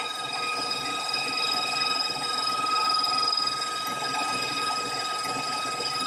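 KitchenAid stand mixer running steadily with a constant whine, its beater whipping buttercream frosting.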